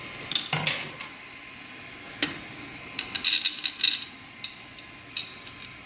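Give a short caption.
Scattered light metallic clicks and clinks from handling the Ender 3 V2's aluminum bed plate with its leveling screws and springs.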